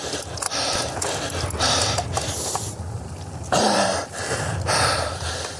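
A cyclist breathing hard in irregular gasps during a flat-out effort on a gravel bike, over a low rumble of wind and tyre noise on a gravel track.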